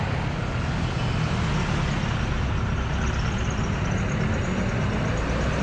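Road traffic passing close by: motorcycles, cars and a jeepney's engine, a steady low rumble.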